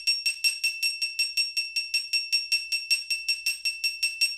Sound effects > Other
Glass applause 3
Tascam, indoor, wine-glass, XY, solo-crowd, NT5, individual, glass, Rode, stemware, applause, FR-AV2, person, single, clinging